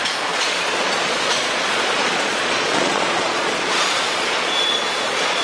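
Steady din of a car assembly line: conveyor and machinery noise filling the plant, with a few faint, short high beeps from about four seconds in.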